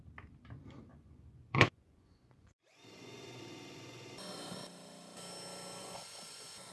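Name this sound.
power drill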